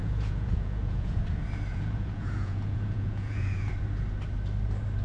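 A few crow caws, short arching calls about one and a half, two and a half and three and a half seconds in, over a steady low rumble.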